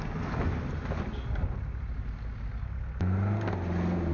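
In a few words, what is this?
car engine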